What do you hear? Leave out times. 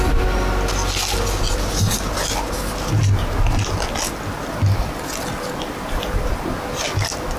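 Hands crumbling, scooping and pressing loose potting soil while repotting plants: soft rustling broken by irregular crisp crunches and crackles.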